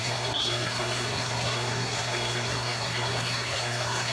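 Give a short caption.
Aquarium running: water trickling and dripping over a steady low hum, as from a tank filter and pump.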